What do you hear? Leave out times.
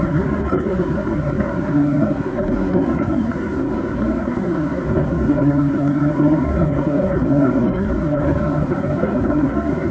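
Motorboat engine running steadily while the boat is under way, an even hum with no change in pitch.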